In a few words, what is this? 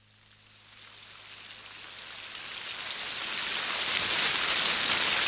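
rushing noise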